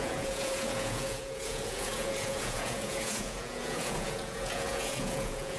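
A crushing machine running with a steady hum, with several sharp cracks and crunches as material breaks.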